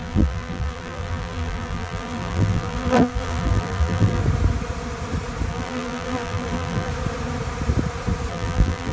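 A mass of honey bees buzzing as they forage on the ground in a steady hum. There is a single sharp click about three seconds in.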